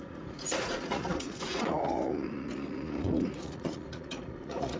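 Foil-wrapped pie pan scraping and sliding on the wire rack of a countertop electric oven as it is pushed further in, with metal clatter and a few knocks; one scrape falls in pitch about two seconds in. A faint steady hum runs underneath.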